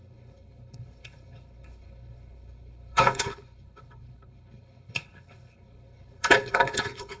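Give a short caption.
Ice cubes clinking and clattering against each other and a hard container in four short bursts, with a few single clicks in between.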